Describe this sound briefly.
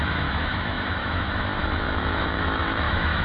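KTM 520 EXC supermoto's single-cylinder four-stroke engine under way, its pitch rising and falling with the throttle, with heavy wind rush over the bike-mounted microphone.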